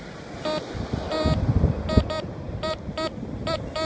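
Teknetics T2 metal detector beeping: about nine short beeps at one pitch, mostly in pairs, as the coil is swept over a buried target that gives a good signal.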